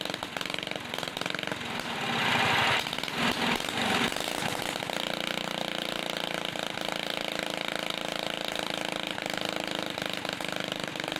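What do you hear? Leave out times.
The warm engine of a 1964 Sears Custom 600 garden tractor being started.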